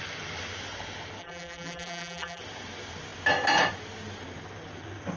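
Hot water poured into a pan of thick chicken masala, a steady rushing hiss for about three seconds, then a short clatter about three seconds in.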